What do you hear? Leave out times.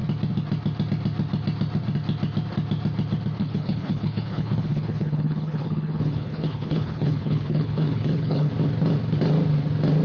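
Small petrol water-pump engine running through a Pro Liner racing motorcycle muffler, with a loud, pulsing exhaust note.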